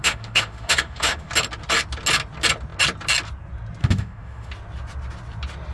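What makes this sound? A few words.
ratchet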